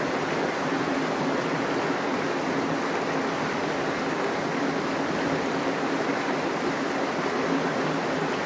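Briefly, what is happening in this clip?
Steady, even rushing noise with a faint low hum beneath it, unchanging throughout; no bird calls are heard.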